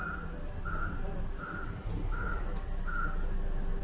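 John Bean wheel balancer running with a wheel mounted: a steady low machine hum, with a high whistle-like tone pulsing evenly about every three-quarters of a second.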